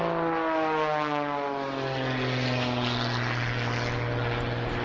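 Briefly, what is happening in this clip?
The Muscle Biplane, a Pitts S-2S aerobatic biplane, flying aerobatics: its piston engine and propeller run hard and steadily.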